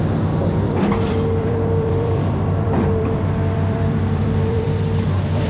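Amphibious excavator's diesel engine running steadily under load, with a higher whine coming in about half a second in while the boom and bucket work. Two short knocks as the bucket digs into the riverbank mud.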